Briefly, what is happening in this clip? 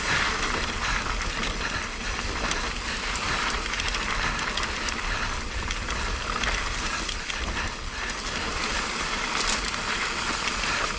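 A mountain bike rolling fast down a dirt singletrack: wind buffeting the action-camera mic in a steady low rumble over the hiss of knobby tyres on dirt, with scattered small clicks and rattles from the bike over the rough trail.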